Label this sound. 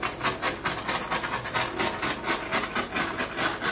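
butane torch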